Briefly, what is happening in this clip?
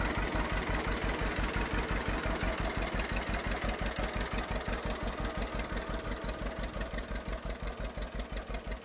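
John Deere 630 tractor's two-cylinder engine running steadily at idle, an even, regular beat of firing pulses.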